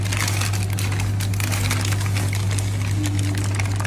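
Newspaper food wrapping being unfolded and handled, crinkling and rustling with many small crackles, over a steady low hum.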